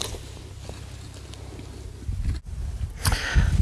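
Wind rumbling on an outdoor microphone, steady at first and louder near the end.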